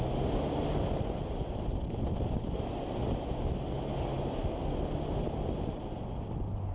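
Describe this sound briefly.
Hyundai Genesis Coupe 2.0T's turbocharged four-cylinder engine pulling hard under load, its pitch rising and falling repeatedly as the driver accelerates and lifts. Heavy wind buffets the car-mounted microphone throughout.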